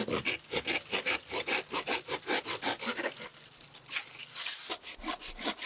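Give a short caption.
Hand saw cutting through a tree branch in quick, even back-and-forth strokes.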